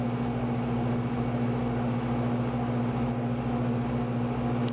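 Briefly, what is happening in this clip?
Amana heat pump outdoor unit running: a steady hum from the compressor and its four-blade condenser fan.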